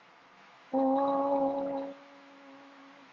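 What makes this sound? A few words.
mouse click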